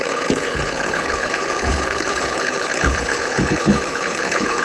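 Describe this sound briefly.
Electric drain-cleaning machine running steadily with a constant hum while its cable is worked through a grease-clogged kitchen drain line.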